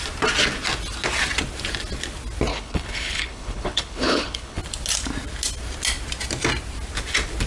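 Stiff black cardstock being folded open and handled on a cutting mat: scattered paper rustles and soft taps, with a couple of sharp clicks about five and a half seconds in.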